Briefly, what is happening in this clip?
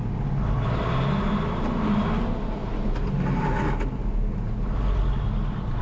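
Farm tractor engine running steadily as the tractor drives along, heard close up from a camera on the tractor, with a constant low hum. Several brief rushes of louder, hissier noise come and go in the first two-thirds.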